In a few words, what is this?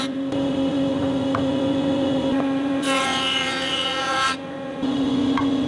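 wood planer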